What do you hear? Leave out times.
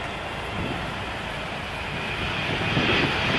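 Boeing 777 twin-engine jetliner flying low on final approach with gear down.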